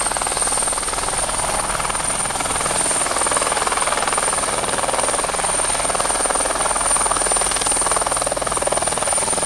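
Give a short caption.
Single-engine turbine helicopter running on the ground with its main rotor turning: a steady high turbine whine over the rotor noise.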